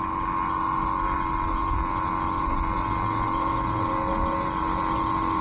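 Electric trolling motor running steadily: a low hum with a thin, steady high whine.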